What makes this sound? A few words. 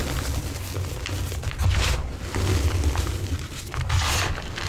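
gym chalk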